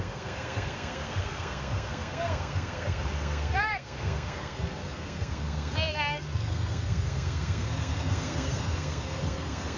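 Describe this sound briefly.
Busy street din: idling diesel semi-truck engines rumbling under the chatter of a large crowd.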